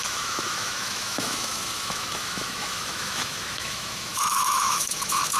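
Steady hum of a distant chorus of 17-year periodical cicadas with a few sharp clicks, then about four seconds in a single periodical cicada close by breaks into a loud, harsh buzz that carries on in pulses, the startled cicada's distress call as a hand reaches for it.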